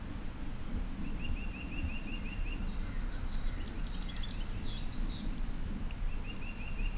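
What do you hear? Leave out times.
Wild birds calling and singing.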